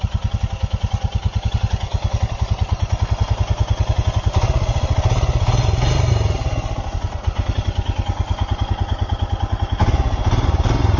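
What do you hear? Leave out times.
Royal Enfield Himalayan's air-cooled single-cylinder engine running, with a ticking 'kit kit kit' from the valve tappets over the firing beat.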